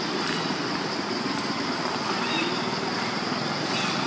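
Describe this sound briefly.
Steady outdoor background noise with a constant high-pitched hiss running evenly, no distinct sound standing out.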